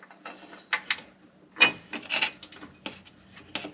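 Irregular metal clicks and scrapes of a bolt and hand being worked against the steel bed-step mounting bracket under the truck, with a louder cluster of knocks about two seconds in.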